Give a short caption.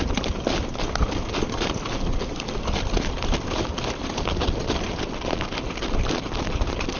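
Hoofbeats of a harness horse and the running of its jog cart over the track, heard as irregular clicks under steady wind rumbling on the microphone.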